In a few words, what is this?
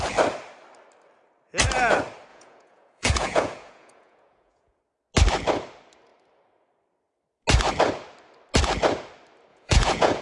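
gunshot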